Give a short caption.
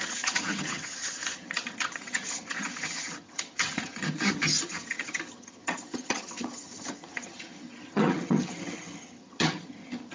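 A sheet of paper being folded by hand into a paper airplane: crinkling and rustling, with many short, sharp scrapes as the folds are pressed and creased flat.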